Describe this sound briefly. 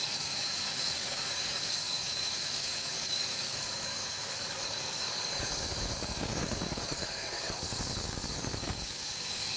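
Large wheel band saw running with a steady high-pitched whine.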